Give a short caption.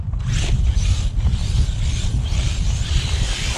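Arrma Fireteam 1/7 RC truck driven at speed, heard from close on board: its Hobbywing MAX6-driven 4082 2000KV brushless motor whining up and down in pitch with the throttle over wind and tyre noise.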